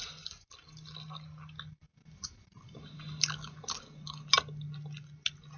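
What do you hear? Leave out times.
Close-up eating sounds of boiled artichoke leaves being pulled through the teeth and chewed: many wet mouth clicks, lip smacks and chewing noises.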